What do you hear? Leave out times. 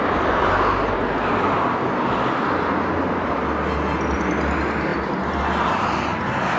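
Jet noise of a twin-engine regional airliner that has just passed low overhead on final approach, fading slowly as it flies on to touch down. Wind rumbles on the microphone.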